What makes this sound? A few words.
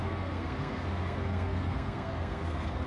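engine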